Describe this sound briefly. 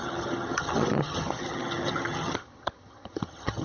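Handling noise from a phone being moved about and gripped: rustling and rubbing against the microphone.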